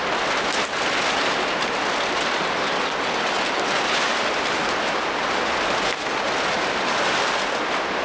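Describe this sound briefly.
Steady rush of a small river's rapids, with a campfire crackling and popping.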